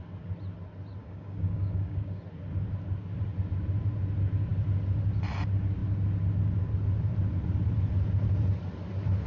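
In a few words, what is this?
freight train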